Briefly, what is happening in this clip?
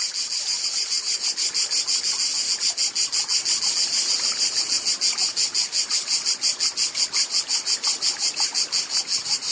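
Cicadas singing in the summer heat.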